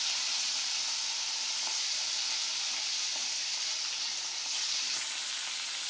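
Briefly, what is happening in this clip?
Marinated katla fish steaks sizzling as they fry in hot mustard oil in a kadhai, just after going into the oil.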